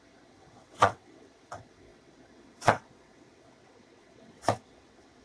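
Cleaver chopping through winter melon onto a wooden chopping board: four sharp knocks at uneven intervals, with a lighter tap between the first two.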